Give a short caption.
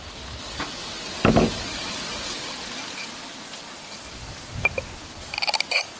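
Metal blade of a multi-tool clinking and scraping against a glass wine bottle: a quick run of sharp clinks with a ringing glass tone, after two duller knocks.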